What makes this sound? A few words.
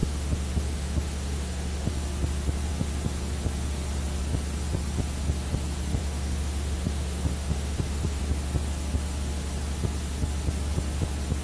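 electrical hum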